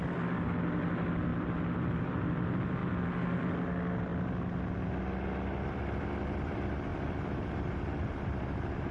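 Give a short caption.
Paramotor engine and propeller running steadily in flight, heard close up from the pilot's harness.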